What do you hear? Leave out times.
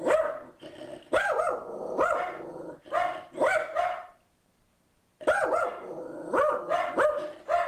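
Pug mix alarm-barking at a stranger at the door, in about six volleys of rapid barks separated by short quiet gaps.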